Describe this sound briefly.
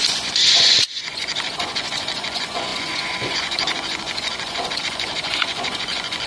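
Antique mother-of-pearl Zappler, a miniature pendulum clock, ticking softly.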